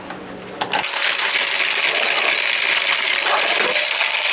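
Rotary cheese grater shredding a block of Colby Jack cheese: a steady rasping that starts about a second in, with a regular high tick about four or five times a second.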